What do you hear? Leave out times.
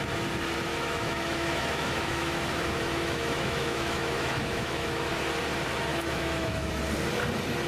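Engine of a Starke amphibious backhoe dredger running as the machine drives on its steel crawler tracks, a steady mechanical din with the clatter of the tracks.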